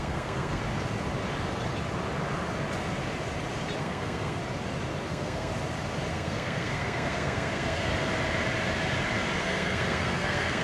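Steady rumble and hiss of a Boeing 777-300ER being pushed back by a tow tug, with a faint whine that grows a little stronger from about seven seconds in.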